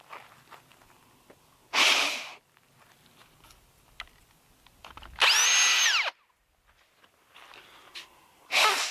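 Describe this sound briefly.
Electric drill with a twist bit boring through a wooden post in short bursts.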